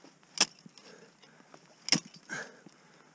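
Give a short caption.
Ice axe picks and crampon front-points striking steep water ice during a lead climb: a string of sharp, irregular strikes.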